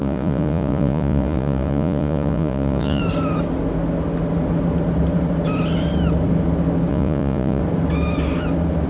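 A kitten meowing three times, short high-pitched calls each rising then falling, a couple of seconds apart, over a steady low background hum.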